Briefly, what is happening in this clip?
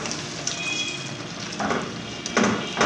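Silicone spatula stirring mango pieces in simmering sugar syrup in an aluminium pot, scraping against the pot in about half a dozen short strokes, over a steady sizzle from the syrup.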